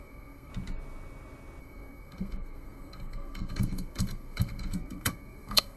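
Computer keyboard keystrokes: a couple of single key presses, then a quicker, irregular run of key taps from about two seconds in, as a query line is undone and retyped.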